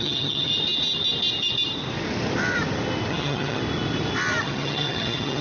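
Street traffic with a vehicle horn honking in a quick run of short beeps for the first two seconds, then crows cawing twice over the traffic noise.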